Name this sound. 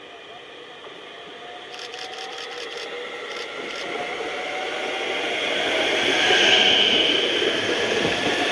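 electric train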